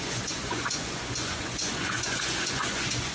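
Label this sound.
clock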